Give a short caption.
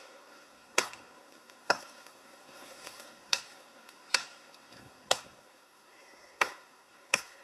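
Chopping.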